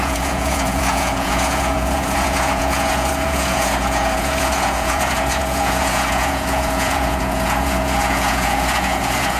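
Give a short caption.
Tractor engine running steadily with a tractor-mounted ASA-LIFT GB-100 green bean harvester at work, a steady whine over the drone of the machinery.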